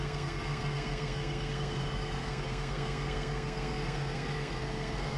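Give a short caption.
Ursus 1224 tractor's six-cylinder diesel engine running steadily on the road at constant speed, heard from inside the cab, with a thin high whine above the engine note.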